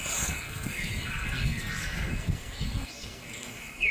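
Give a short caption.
Birds calling outdoors: scattered short chirps and arching calls.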